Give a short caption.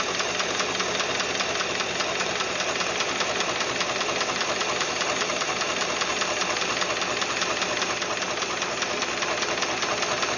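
HIGHTEX 7273PLK automatic programmable pattern sewing machine stitching heavy webbing belt, its needle running in a fast, steady stitching clatter with a continuous high hiss above it.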